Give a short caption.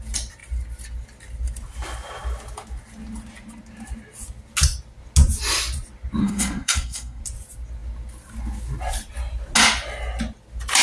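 Playing cards and paper being handled on a desk.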